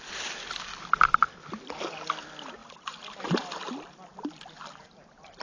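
Spinning reel being cranked as a hooked trout splashes at the surface in the shallows, with a few short high clicks about a second in.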